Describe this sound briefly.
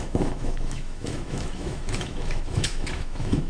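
Half a lemon twisted and squeezed on a ridged glass citrus juicer: wet crackling and squelching of the pulp and rind grinding against the glass cone.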